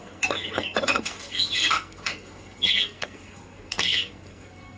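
Metal spoon clinking and scraping against a metal sauce bowl and a ceramic plate while yogurt sauce is ladled onto a kebab: a few sharp clicks among short, high scrapes.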